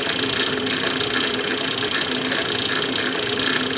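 Atlas metal shaper running steadily, its ram stroking back and forth under a continuous motor and drive whir.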